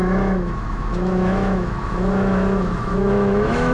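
Infiniti Q50's engine and exhaust running while cruising, heard from the cabin: a low drone that swells and fades about once a second over a steady rumble, climbing in pitch near the end.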